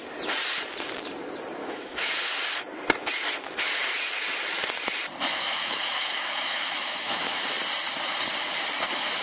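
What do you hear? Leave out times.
Oxy-acetylene cutting torch hissing.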